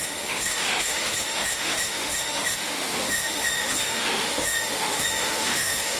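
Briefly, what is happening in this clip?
Braher Medoc table band saw running and cutting fish: a steady hiss and whine from the blade.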